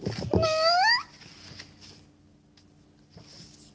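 A child's voice saying a drawn-out, high, rising "No," in a squeaky puppet voice, followed by quiet room tone.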